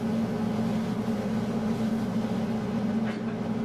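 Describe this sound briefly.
Kitchen range-hood exhaust fan running with a steady, even hum over a wok on the stove.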